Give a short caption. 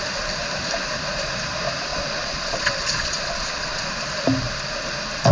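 Rain falling steadily, with three loud wet sloshes.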